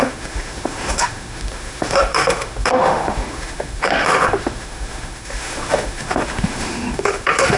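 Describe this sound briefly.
Irregular clicks, taps and scraping of hard plastic as the headlight's main wire-harness connector is pried at with a flathead screwdriver and pushed into the plastic housing.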